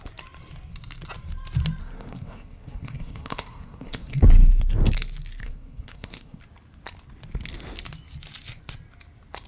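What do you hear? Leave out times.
Samoyed biting and chewing crisp sugar pea pods close to a microphone: irregular crunches and chomps.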